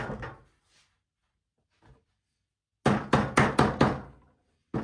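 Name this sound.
hammer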